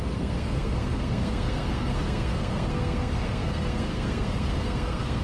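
Steady cockpit drone of a single-engine light aircraft's engine and propeller, with rushing air noise, on approach to land.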